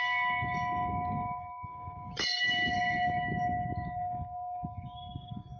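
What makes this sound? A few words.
temple bell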